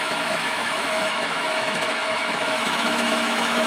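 Homemade electric wood lathe running steadily while a hand-held chisel scrapes the spinning wooden stair baluster, with a constant hum. A lower tone joins about three seconds in as a flat block is pressed against the turning wood.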